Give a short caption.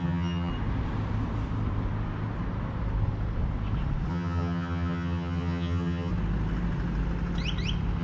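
Street traffic: a continuous low rumble of passing road vehicles.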